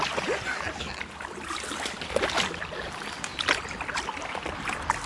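Double-bladed kayak paddle dipping and pulling through calm water close by, a splash and drip with each stroke, several strokes in a row.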